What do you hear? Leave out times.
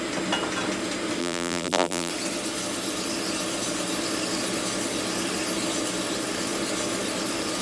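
Steady hum of a shop machine's motor, with a few scattered sharp metallic clinks and knocks from metal parts being handled.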